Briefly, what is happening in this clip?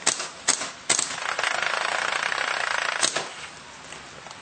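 Timmy paintball marker fitted with an Eigenram firing about a dozen single sharp shots at an uneven pace.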